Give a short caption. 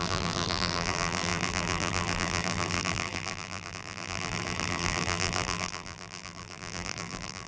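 Steam engine driving a sawmill's circular saw through a log: a steady, dense mechanical clatter of the engine and saw rig.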